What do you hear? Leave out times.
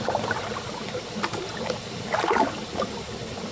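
Shallow river water splashing and trickling as hands work along the riverbed gathering shellfish into a metal basin, with scattered small splashes and knocks.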